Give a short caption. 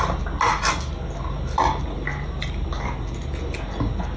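Metal spoons clinking and scraping against ceramic bowls of rice, a string of sharp clinks at uneven intervals.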